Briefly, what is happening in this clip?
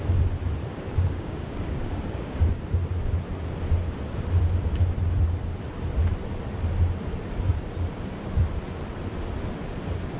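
A mountain creek rushing over rocks below the trail, a steady wash of water noise, with wind buffeting the microphone in irregular low gusts.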